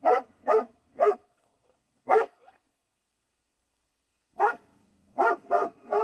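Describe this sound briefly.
A canine barking.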